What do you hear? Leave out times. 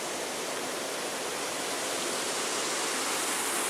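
Water gushing down through an open sluice flood gate: a loud, steady rush of falling water.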